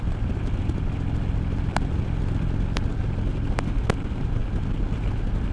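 Harley-Davidson Road King Special's V-twin engine running steadily at highway cruising speed, with the rush of road and wind noise. A few sharp clicks come through in the middle of the stretch.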